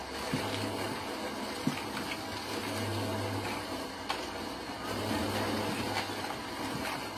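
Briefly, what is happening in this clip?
A small engine running steadily.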